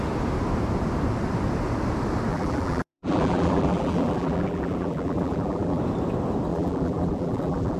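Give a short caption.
Ocean surf washing in steadily, with wind on the microphone.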